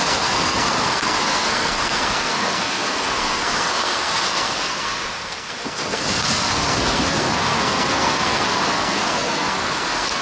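Surf washing up a sandy beach: a wave rushes in at the start and fades, and a second one surges in about six seconds in and slowly fades.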